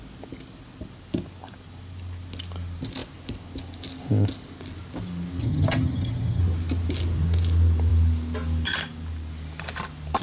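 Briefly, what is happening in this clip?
Loose steel bolts and washers clinking as they are handled and sorted on a workbench: scattered sharp metallic clinks.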